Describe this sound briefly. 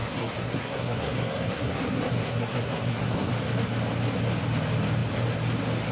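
Water welling up and churning steadily at the centre of a screened fish-hatchery pool, over a steady low hum; the hiker guesses it is aerating the water for the fish.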